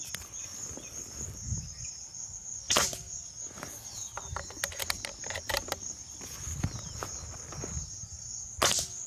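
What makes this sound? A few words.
air rifle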